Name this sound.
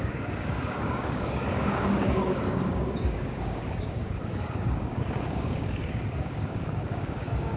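road traffic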